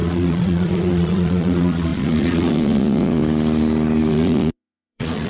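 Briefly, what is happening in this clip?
A motor vehicle engine running steadily.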